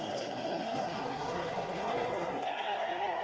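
Futsal game in a large indoor sports hall: the ball being kicked and bouncing on the court, and players calling out, all echoing in the hall. The sound changes abruptly about two and a half seconds in.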